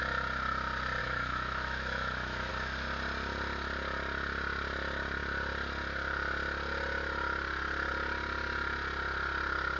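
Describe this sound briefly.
Yamaha Grizzly ATV's single-cylinder engine running steadily while riding along a muddy, flooded trail.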